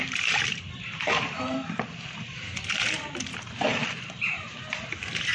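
Water splashing and sloshing in irregular strokes as handfuls of lemon slices are dropped and pushed into a plastic drum of water.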